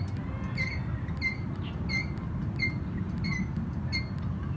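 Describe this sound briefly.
Outdoor-gym shoulder wheel turned by hand.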